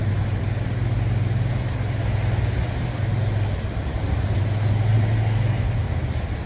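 Sea waves washing and breaking against a rocky shore, an even hiss of surf. Over it runs a steady low engine hum that fades out near the end.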